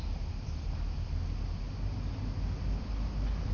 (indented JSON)
{
  "title": "Livadia, Andros, Greece - Church square at midday",
  "date": "2019-07-02 13:00:00",
  "description": "In the small square in front of the church, right by the road that ascends through the village. It is very quiet - only occasional cars and motorbikes pass by.",
  "latitude": "37.82",
  "longitude": "24.93",
  "altitude": "59",
  "timezone": "Europe/Athens"
}